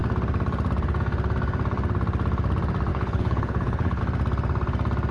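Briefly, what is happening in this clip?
Fishing boat's engine running steadily under way, a fast, even chugging.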